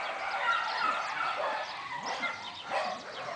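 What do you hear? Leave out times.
Dogs barking and yipping without a break in an overlapping chorus.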